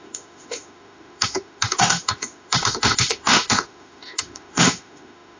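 Typing on a computer keyboard. A few faint keystrokes come first, then two quick runs of keystrokes in the middle and a single last key near the end.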